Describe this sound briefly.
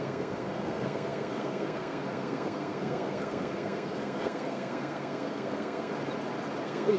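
Steady road and engine noise inside the cabin of a moving car.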